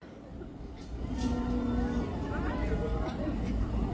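Crowd of fans and photographers calling out and chattering over a steady low rumble, with a few sharp clicks. The voices get louder about a second in.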